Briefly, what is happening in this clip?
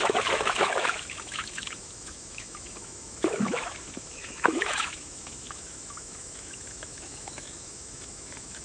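Hands washing vegetables in a shallow stream: water splashing and sloshing in several bursts.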